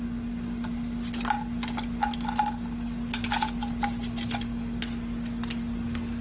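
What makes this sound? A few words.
kitchen tongs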